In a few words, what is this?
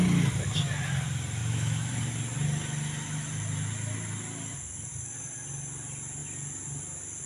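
rooster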